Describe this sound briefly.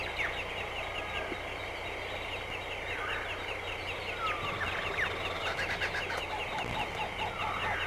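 Tropical rainforest ambience: several birds calling, with swooping whistled notes and short runs of quick pulsed notes, over a steady high-pitched chirring.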